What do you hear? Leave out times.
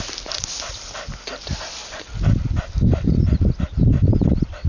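Brittany panting rapidly, in quick short breaths.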